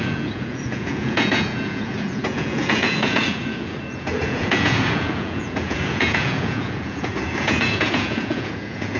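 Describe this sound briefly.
Double-stack intermodal freight cars rolling past.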